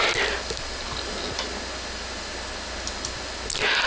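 Pause in a narrated recording: a steady low background hum with a few faint clicks.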